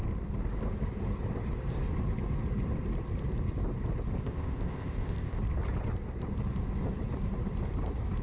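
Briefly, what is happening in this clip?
Wind rushing over the microphone of a bicycle-mounted camera at about 27 mph, a steady low rumble.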